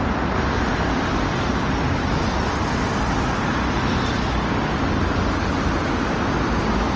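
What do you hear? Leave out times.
Steady road traffic noise: an even rumble and hiss of passing vehicles without breaks.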